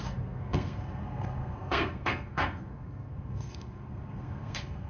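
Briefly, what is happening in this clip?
Tarot cards being shuffled and handled.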